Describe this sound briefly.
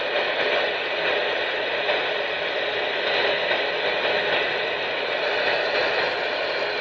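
Static hiss from a NOAA Weather Radio receiver's speaker, a steady hiss because its weather station has gone off the air, which the uploader believes came from a lightning strike to the transmitter.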